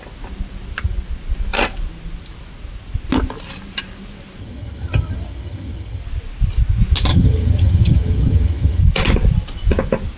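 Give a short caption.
Metal hand tools and parts clinking and knocking during work on a tractor's front wheel hub, with scattered light clicks and dull handling bumps.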